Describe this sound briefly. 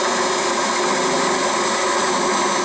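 Homemade lathe running steadily under its electric motor, a constant hum and whine, while the cutting tool takes a light pass along a spinning metal workpiece.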